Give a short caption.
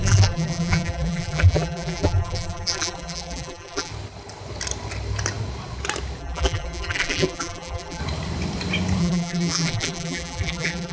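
Cats crunching dry kibble off a concrete floor.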